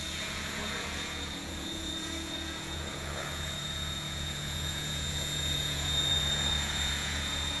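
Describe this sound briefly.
Electric Logo 600 RC helicopter flying, its rotor noise and high motor-and-gear whine steady in pitch, swelling and fading several times as it passes close by.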